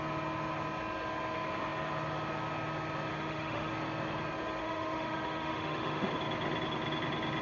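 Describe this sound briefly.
Mazak CNC lathe turning a crankshaft.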